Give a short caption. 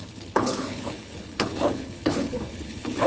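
Fried chicken pieces and shallots sizzling in a non-stick wok as a spatula stirs and tosses them, scraping and knocking against the pan in quick, irregular strokes over a steady hiss.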